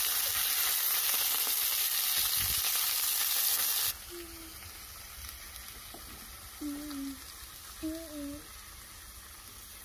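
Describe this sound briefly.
Raw chicken pieces sizzling in hot oil in a cast-iron skillet, a steady frying hiss.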